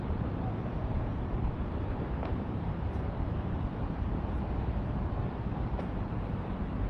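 Steady outdoor city ambience: a low rumble of distant traffic, with a few faint ticks.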